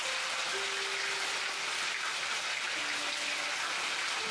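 Marinated beef pieces sizzling and crackling steadily in very hot vegetable oil in a wok-style pan on high heat: the oil is hot enough for the meat to sear.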